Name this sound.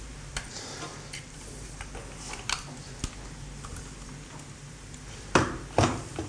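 surgical instruments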